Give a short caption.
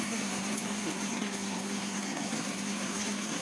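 Vehicle engine running steadily with road noise, heard from inside the cab while driving.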